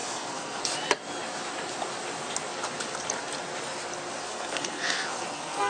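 Espresso machine brewing a double shot, giving a steady hum, with one sharp click about half a second in.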